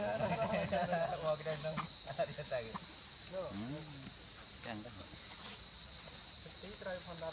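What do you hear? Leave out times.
Loud steady high-pitched drone of an insect chorus, with faint pitched calls rising and falling underneath at times.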